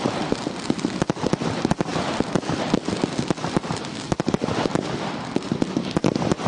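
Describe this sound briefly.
Fireworks crackling and popping in rapid, uneven volleys of sharp reports, with red flares burning.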